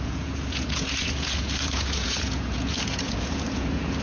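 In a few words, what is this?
vehicle engine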